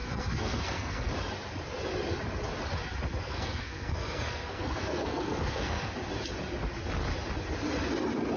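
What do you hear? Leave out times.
CSX coal train's loaded-type open-top coal cars rolling past close by: a continuous rumble of steel wheels on rail, with irregular loud clacks as the wheels cross rail joints.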